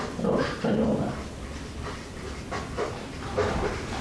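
Felt-tip marker squeaking and rubbing on flip-chart paper in a few short strokes while a list is written.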